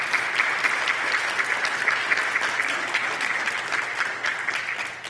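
Congregation applauding, many hands clapping together, dying away near the end.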